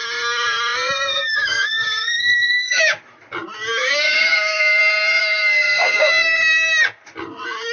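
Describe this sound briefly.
Pigs mating.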